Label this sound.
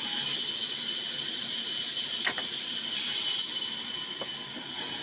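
band saw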